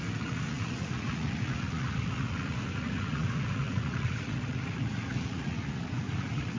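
Commercial wok stove burner running at high flame, a steady low rushing noise with no break.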